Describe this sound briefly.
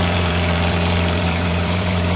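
Tractor diesel engine running steadily at idle, with a loud even hum that holds one pitch throughout.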